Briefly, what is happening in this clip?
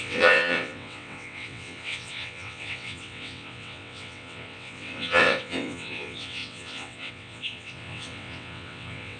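Gram-flour-battered kakrol (spiny gourd) fritters deep-frying in hot oil in an iron kadai: a steady crackling sizzle.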